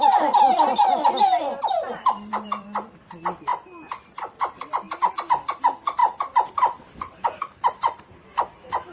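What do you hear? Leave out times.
Emperor tamarins calling: a rapid string of short, high chirps and twitters.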